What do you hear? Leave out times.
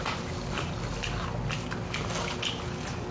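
People biting and chewing crispy fried chicken with a wasabi-powder coating.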